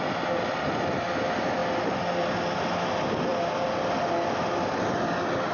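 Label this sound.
forage harvester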